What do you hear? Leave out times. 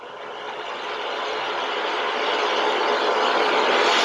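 Recorded ocean waves played through an Amazon Echo Dot's small speaker.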